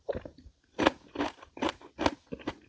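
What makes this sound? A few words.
chewing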